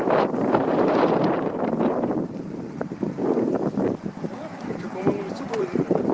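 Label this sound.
wind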